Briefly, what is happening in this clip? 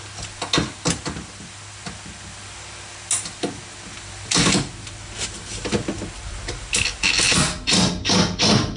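Knocks and clatter of hard plastic trim and hand tools as a side-by-side's center console is worked loose and lifted out.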